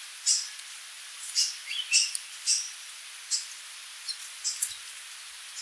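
Sooty babbler (Stachyris herberti) giving a string of short, high-pitched calls at irregular intervals, one with a brief rising note about two seconds in.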